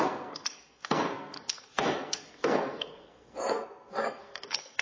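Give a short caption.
A slide-type fork seal driver is slammed repeatedly down a motorcycle fork tube, driving a seal into the fork leg.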